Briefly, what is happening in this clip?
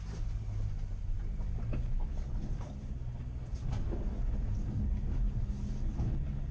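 Off-road 4x4's engine heard from inside the cab, its revs rising and falling repeatedly as it climbs a rough track.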